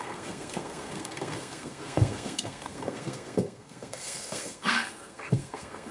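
Dogs being towel-dried: a towel rubbing on wet fur, a few dull thumps, and a dog panting.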